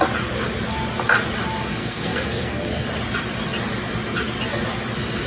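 Pencil lead scratching and rubbing faintly on sketchbook paper as a drawing is sketched, with two light ticks about a quarter second and a second and a third in, over a low steady hum.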